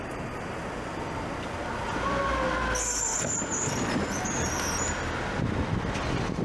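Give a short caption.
Low-floor electric street trams running past on city tracks amid road traffic, with a couple of brief, high-pitched wheel squeals.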